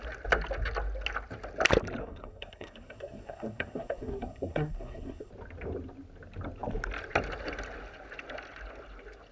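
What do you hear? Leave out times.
Water splashing and sloshing around a sea kayak as the paddler capsizes and rolls back upright in a butterfly roll, a busy stretch of splashes and hits.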